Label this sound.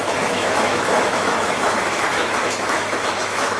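applause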